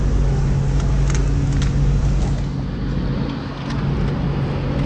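Nissan GT-R50 by Italdesign's twin-turbo V6 idling steadily.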